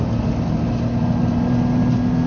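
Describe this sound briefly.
Engine and road noise from inside a moving vehicle, steady throughout. A few brief sharp sounds cut in.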